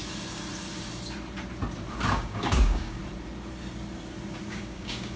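Water running from a kitchen tap into a pot stops about a second in. A few clunks and knocks follow, ending in one heavy thud, like a filled pot being handled.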